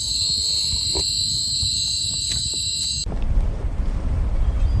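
Cicada droning, a loud steady high-pitched note with a few faint clicks, which cuts off abruptly about three seconds in. Then a steady hiss of heavy rain.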